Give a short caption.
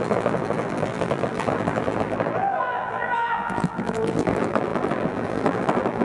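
Paintball markers firing in rapid strings of shots, many guns at once, with loud shouting voices breaking in now and then.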